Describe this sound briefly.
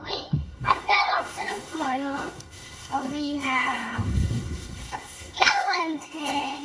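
A young child's high voice, vocalising and chattering without clear words, with plastic shopping bags rustling as he digs into them.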